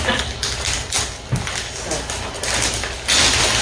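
Light clicks and clatter of small kitchen items being handled, then plastic bags rustling and crinkling steadily for the last second or so.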